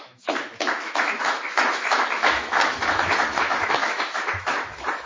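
Audience applauding, starting with a few separate claps and filling in to steady applause after about a second.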